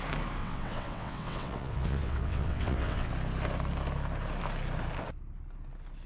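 2021 Ford Bronco Badlands driving over a rocky, gravelly trail, with a heavy low rumble and wind buffeting the microphone. About five seconds in, the sound cuts suddenly to a quieter, steady hum from inside the cab.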